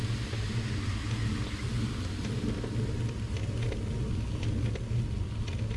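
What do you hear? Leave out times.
Steady low rumble of wind buffeting the microphone and road noise from a bicycle ride, with a few faint clicks.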